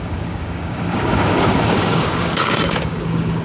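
Sea waves washing over a rocky, pebbly shore, the rush swelling in the middle. A few sharp clicks about two and a half seconds in, like small hard objects knocking on stones.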